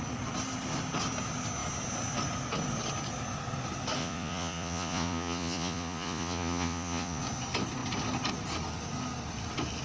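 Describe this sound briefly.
Caterpillar 320 excavator's diesel engine running as its log grapple works the logs, with a steady high whine and scattered knocks and cracks of wood and bark.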